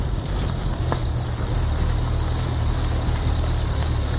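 Off-road 4x4 driving slowly along a dirt track, heard from inside the vehicle: a steady engine drone and tyre rumble, with scattered light clicks and rattles.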